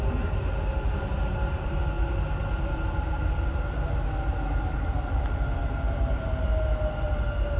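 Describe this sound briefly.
Dubai Metro driverless train running, heard inside the car: a steady low rumble under several whining tones, some of them sliding down in pitch as the train slows.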